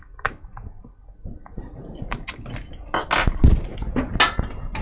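Scattered small clicks and clinks of an iPhone X being handled as its screen assembly is pressed onto a test housing and the phone is set down on a silicone work mat, with a cluster of sharper clicks and one knock about three and a half seconds in.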